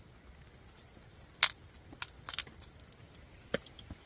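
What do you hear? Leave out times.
Knife working a wooden arrow shaft: a few sharp clicks and snaps.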